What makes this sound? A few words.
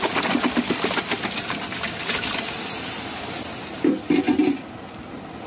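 stirring pot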